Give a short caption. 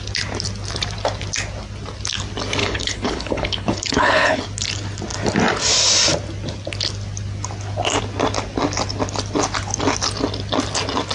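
Close-miked eating by hand: crunching and chewing of fried tilapia, rice and crisp stir-fried bok choy stems, with wet mouth clicks and smacks in an irregular run.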